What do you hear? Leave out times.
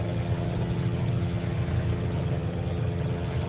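Paramotor engine and propeller running steadily at cruise, a loud, even drone close to the microphone.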